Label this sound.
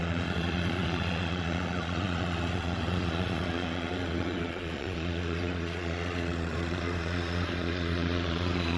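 tractor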